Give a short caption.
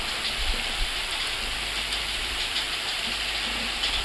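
Steady hiss of microphone and room noise, with a few faint keyboard keystrokes.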